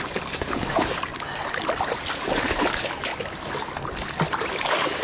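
River water splashing and sloshing in an irregular run of small splashes, as of someone wading through the shallows.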